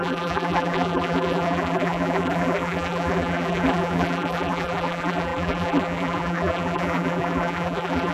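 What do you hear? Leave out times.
Motorcycle riding at a steady pace: loud, steady wind rushing over the microphone, with the engine's note faintly underneath, drifting slowly up and down in pitch.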